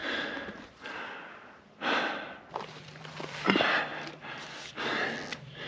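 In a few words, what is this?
breathing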